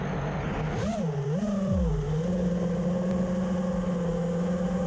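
FPV quadcopter's brushless motors whining: the pitch swings up and down a couple of times with quick throttle changes about a second in, then holds steady.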